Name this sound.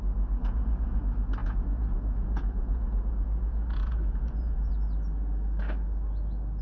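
vehicle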